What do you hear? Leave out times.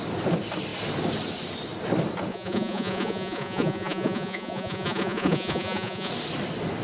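Hinge-factory machinery running: the continuous rapid metallic clatter of a stamping press and an automatic hinge assembly machine.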